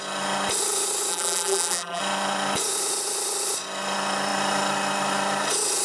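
A Sanden automotive A/C compressor spun by an electric motor on a variable frequency drive, running with a steady hum and a rasping hiss that comes and goes every second or two.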